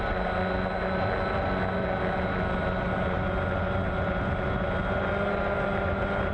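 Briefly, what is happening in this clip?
Motor and propeller of an FPV model aircraft heard from on board: a steady droning whine with small drifts in pitch, over a rumble of wind on the microphone.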